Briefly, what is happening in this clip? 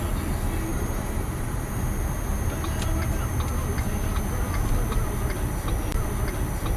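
Car driving on a snowy road, heard inside the cabin: a steady low rumble of tyres and engine.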